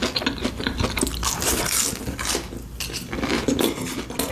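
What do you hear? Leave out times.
Close-miked chewing and biting, with crunching from fried, breaded snacks and softer wet chewing of corn cheese and tteokbokki rice cakes.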